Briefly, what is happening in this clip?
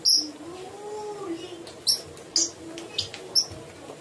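Pet parrots at a seed-stick toy chirping.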